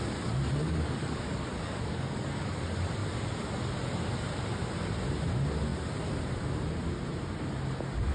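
Steady rushing hiss of a heavy downpour over a flooded street, with a few faint low hums coming and going.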